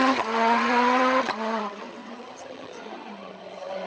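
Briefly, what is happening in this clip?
Peugeot 207 rally car accelerating hard out of a hairpin, its engine climbing in pitch.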